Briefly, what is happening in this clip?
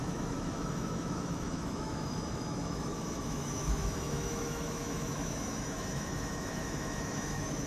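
Mori Seiki SL-65 CNC lathe running, its spindle turning the chuck and workpiece steadily at speed: a steady running noise with a high whine. The spindle motor is now driven by a replacement 380 V INVT inverter and is working normally after the repair.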